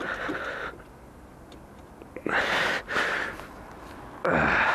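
A person's heavy, breathy exhales close on a helmet microphone, ending in a loud groaning sigh with a falling pitch near the end.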